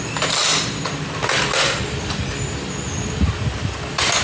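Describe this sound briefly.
Sharp plastic clacks and clicks from a Nerf Elite 2.0 blaster being handled during reloading.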